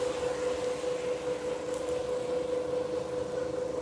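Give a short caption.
Two-roll rubber mill running with a steady hum and a clear high tone as a sheet of recycled rubber compound is worked between its steel rolls.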